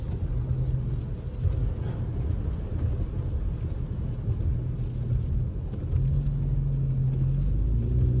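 Vehicle interior noise while driving on a rain-soaked road: the engine and tyres on wet pavement give a steady low rumble. A low engine hum comes up about five and a half seconds in and holds to the end.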